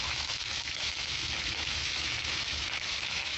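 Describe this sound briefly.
Thick tomahawk ribeye steak sizzling on tin foil over a hot gas grill as it is seared.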